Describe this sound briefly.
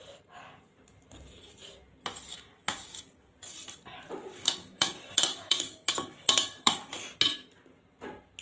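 Metal spoon and fork clinking and scraping against a stainless-steel plate while gathering noodles.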